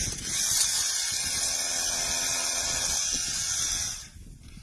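Hand-held hammer drill boring into volcanic rock, running steadily and stopping about four seconds in.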